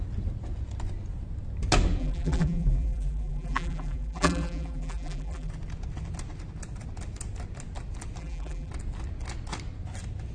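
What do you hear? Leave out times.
A small metal wrench clicking and tapping on the throttle-cable nut of a two-stroke auger's carburetor as it is loosened.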